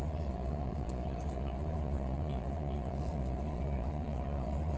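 Passenger train running at speed, heard from inside the carriage: a steady low rumble of wheels on rails and running gear, with no distinct clicks or joints.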